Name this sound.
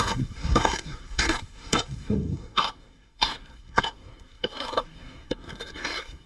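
hand tool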